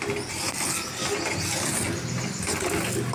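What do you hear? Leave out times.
Steel spoon stirring and scraping around a metal pot of milk with sewai and custard, a continuous rasping scrape against the pot.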